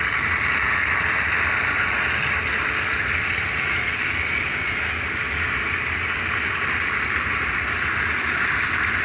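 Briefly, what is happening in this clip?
Battery-powered TrackMaster toy train motors running, their plastic wheels on plastic track giving a steady whirring hiss.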